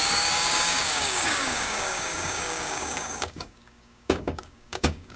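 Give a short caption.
Cordless power driver running a screw down to fasten a voltage regulator onto an alternator.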